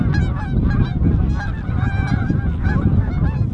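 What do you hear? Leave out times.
A large flock of Canada geese honking overhead: a dense, continuous clamour of many overlapping calls, with wind rumbling on the microphone.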